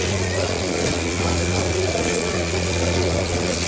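Hilsa fish pieces frying in a shallow layer of oil on a large iron pan: a steady, hissing sizzle, with a steady low hum underneath.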